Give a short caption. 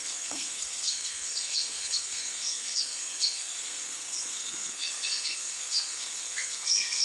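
Many small birds chirping and calling over a steady, high-pitched insect drone like crickets.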